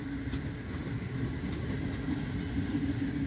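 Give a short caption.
Steam train running on the rails: a loud, steady low rumble of the Ol49 steam locomotive and its coaches.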